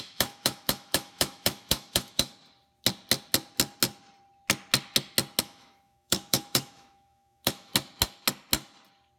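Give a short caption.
A hammer tapping a bearing back into a compressor pump's drive pulley at the connecting-rod end. The taps are light and quick and come in short runs of several strikes with brief pauses, worked evenly around the bearing to seat it. Each run leaves the metal ringing.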